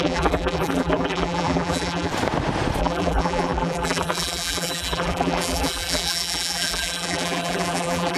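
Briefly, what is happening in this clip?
Class 37 and Class 26 diesel locomotives working together under power, their engines thrashing, with wheels rattling over the track. High-pitched wheel squeal comes and goes as the train takes the curves.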